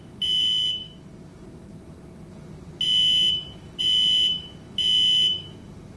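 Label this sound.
buzzer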